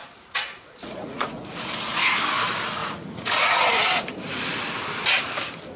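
Plastic baskets being handled and shifted on a concrete floor: a few sharp knocks, and about halfway through a louder scraping noise lasting under a second.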